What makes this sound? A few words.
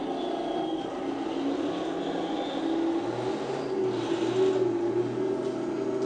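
RC tank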